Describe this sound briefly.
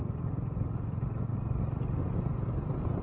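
Bajaj Dominar motorcycle's single-cylinder engine running steadily as the bike is ridden along, with road and wind noise.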